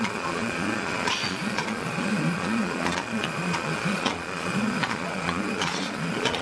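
CNC center point grinder running through its automatic cycle: a steady machine hum with a high whine, and sharp clicks and knocks every second or two as the pneumatic loader grips and moves the rod workpiece.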